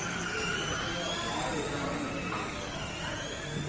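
Small electric RC cars whining on a track, the motor whine rising and falling in pitch as they speed up and slow down, over a steady background noise.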